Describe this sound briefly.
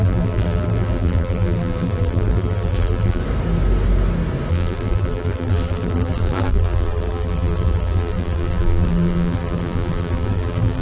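A 2005 New Flyer C40LF transit bus heard from inside the cabin while it drives: its Cummins Westport C Gas Plus natural-gas engine and Allison automatic transmission running under changing load.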